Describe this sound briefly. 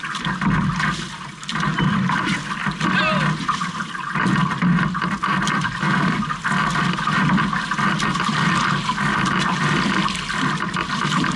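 Water rushing and splashing along the hull of an OC-6 outrigger canoe under paddle, surging and easing with the crew's paddle strokes.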